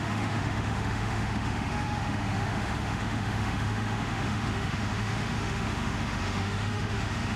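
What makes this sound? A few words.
bulldozer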